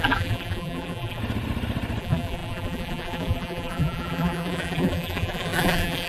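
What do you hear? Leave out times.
Off-road vehicle engine running under throttle while riding across sand.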